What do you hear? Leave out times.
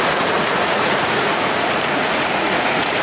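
River rapids rushing with a steady, dense whitewater noise.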